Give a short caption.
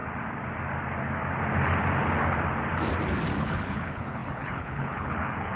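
Aerial bombs exploding on a bombing range: a continuous heavy rumble of blasts.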